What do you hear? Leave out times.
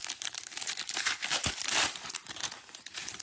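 Foil trading-card pack wrapper being crinkled and torn open by hand.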